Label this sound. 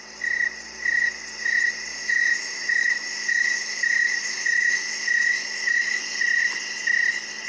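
cricket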